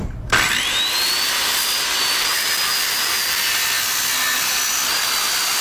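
Handheld circular saw starting up and cutting through a 1-inch sheet of white starboard (marine HDPE plastic). Its high whine climbs quickly to speed just under half a second in, then holds steady through the cut.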